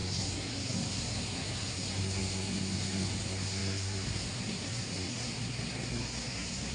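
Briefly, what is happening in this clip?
A steady low mechanical hum that swells and eases in strength, with an even hiss above it.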